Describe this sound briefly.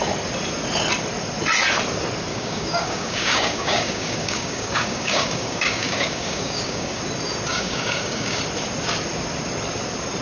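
Scattered sharp clinks and knocks of brick-and-mortar work.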